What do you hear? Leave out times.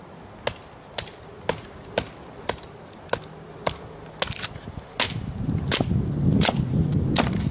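Wooden batoning stick striking the spine of a UST Paraknife 4.0 fixed-blade knife, driving it down through a pine log.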